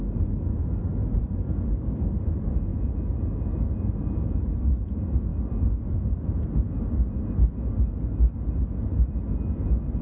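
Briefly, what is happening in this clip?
Airliner cabin noise as the plane rolls along the runway for takeoff: a loud, steady deep rumble of the jet engines and wheels, with a faint steady high whine above it.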